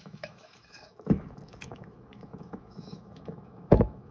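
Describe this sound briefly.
Ladle and chopsticks clinking, knocking and scraping against a stainless steel pot while stirring thick rice congee.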